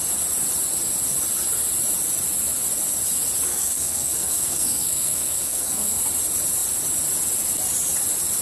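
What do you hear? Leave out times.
A steady, high-pitched chorus of forest insects, unbroken throughout.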